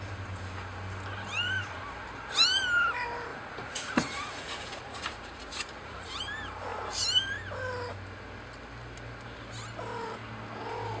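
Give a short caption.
Young kittens mewing.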